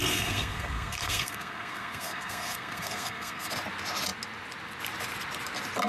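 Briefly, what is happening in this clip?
Thin rice paper being torn in small bits by hand and pressed around a plastic ornament: a faint, irregular crinkling rustle with soft ticks.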